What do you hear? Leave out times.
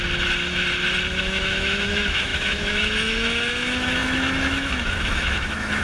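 Motorcycle engine heard from the rider's seat under heavy wind rush.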